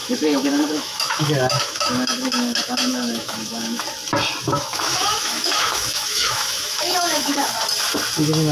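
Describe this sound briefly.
Pieces of duck meat sizzling as they are stir-fried in a metal wok, with a spatula scraping and clicking against the pan throughout.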